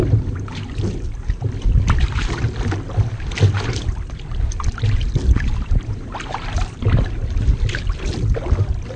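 Paddling a one-person outrigger canoe: the blade catching and pulling through the water, with water washing along the hull and a low rumble from the moving craft.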